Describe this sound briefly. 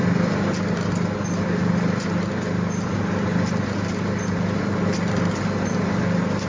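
Automatic alcohol prep pad packaging machine running: a steady mechanical hum with regular light ticking from its moving parts.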